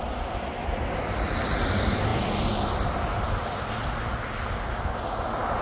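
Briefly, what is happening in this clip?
Vehicles passing by one after another, about three passes, each swelling and fading away.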